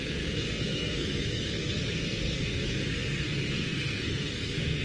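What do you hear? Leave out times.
Jet airliner engines at takeoff thrust, heard from outside: a steady, loud rumble with a high-pitched engine whine made of several held tones over it.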